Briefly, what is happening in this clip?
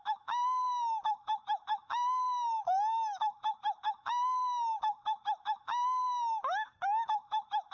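Seagull calls repeating rapidly, each a short arching cry.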